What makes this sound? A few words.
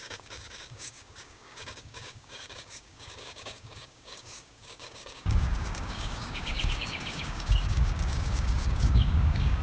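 pencil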